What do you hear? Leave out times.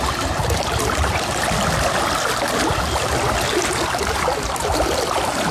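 Steady rush of a fast-flowing, muddy river running high.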